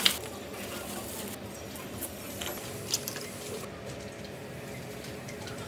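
Brief rustle of a plastic bag, then a few faint, scattered clicks and handling noises over quiet room tone.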